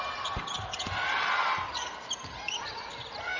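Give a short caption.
Live sound of a basketball game in an indoor arena: the ball bouncing on the court under a steady crowd din with voices.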